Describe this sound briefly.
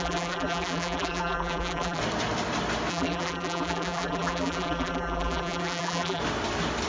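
Steady low machine hum with a constant background hiss, and faint ticks from knife and handling.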